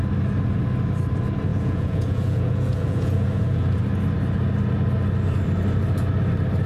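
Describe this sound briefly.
Steady low drone of a Cotai Water Jet high-speed ferry's engines, heard inside the passenger cabin.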